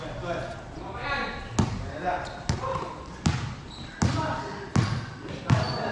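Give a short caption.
Basketball bouncing repeatedly on a hard court, with players' voices calling out during play.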